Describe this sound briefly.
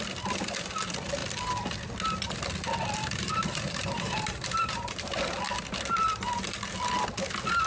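Hard plastic wheels of a toddler's tricycle rolling over a concrete driveway.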